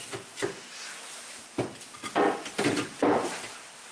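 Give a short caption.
Firewood logs being taken from a wheelbarrow and set down into a wooden log chest: several wooden knocks and clunks with smaller clattering between.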